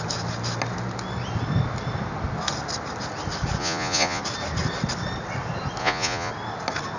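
Pruning tool cutting old rose canes at the base of the bush: about half a dozen sharp, irregularly spaced clicks and snaps of wood.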